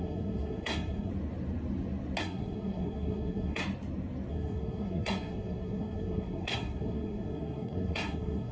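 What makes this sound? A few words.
metronome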